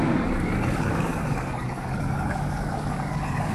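Mitsubishi L200 pickup's engine running hard under load as it drives through deep mud, a steady drone that rises slightly in pitch partway through.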